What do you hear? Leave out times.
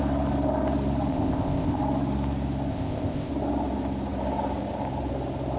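A steady low engine-like hum runs throughout, with faint, intermittent baying of a distant beagle pack running a rabbit over it.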